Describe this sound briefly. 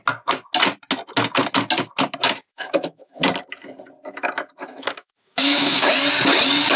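A run of sharp knocks and clicks as a hammer taps the pulley shaft loose and the metal shaft and parts are handled.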